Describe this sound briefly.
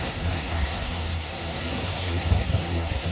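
Large carbon-fibre hexacopter hovering, its six DJI E2000 motors and propellers giving a steady, low droning hum.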